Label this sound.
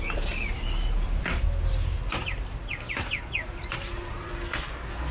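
footsteps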